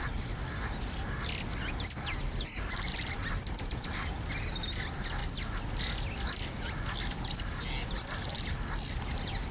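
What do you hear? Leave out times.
Birds chirping.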